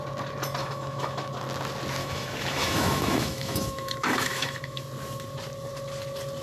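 Handling noise of a boxed plastic food container: a rustle a little before the middle and one sharp click just after it, over a steady electrical hum.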